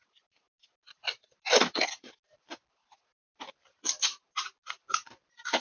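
Crisp, hollow fuchka (panipuri) shells cracking and crunching as they are broken open and eaten: a run of sharp crackles, loudest in a cluster about two seconds in.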